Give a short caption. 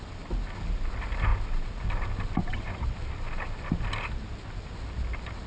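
Water lapping and trickling against the hull and outriggers of a Hobie Adventure Island sailing kayak drifting in near-calm, over a low steady rumble, with scattered sharp clicks and knocks from the boat.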